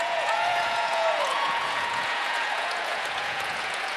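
An audience applauding steadily, with a few voices cheering in the first second and a half.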